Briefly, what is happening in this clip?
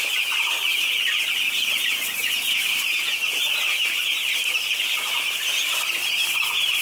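A shed full of young broiler chicks peeping continuously in a dense high-pitched chorus, with scattered lower chirps through it.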